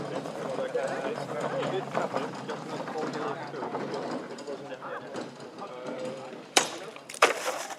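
Indistinct voices and chatter, then near the end a sword cuts through a plastic bottle on a wooden post stand with a sharp crack, followed about half a second later by a second sharp knock.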